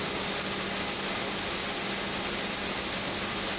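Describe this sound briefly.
Diaper and sanitary napkin production line running: a steady, even machine noise with a constant low hum, fainter steady tones and a strong high hiss.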